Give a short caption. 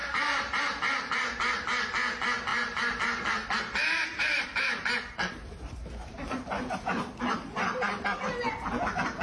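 A flock of domestic ducks quacking in fast, repeated calls. The calls break off briefly a few times.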